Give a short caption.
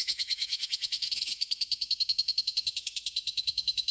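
Peach-faced lovebird calling.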